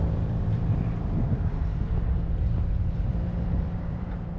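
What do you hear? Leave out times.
A motor vehicle's engine.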